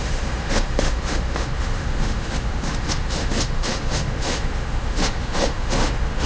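Paintbrush dabbing and stroking acrylic paint onto canvas: an irregular run of soft taps and scratchy brush strokes, several a second.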